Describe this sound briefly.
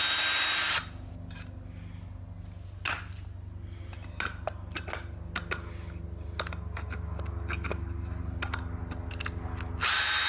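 Ryobi 18-volt cordless drill running at full speed with a high motor whine, backing pocket-hole screws out of a joined pine block.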